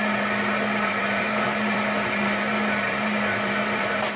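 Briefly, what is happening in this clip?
High-speed countertop blender running steadily on its hot setting, liquefying beetroot and carrot into juice, with a steady hum.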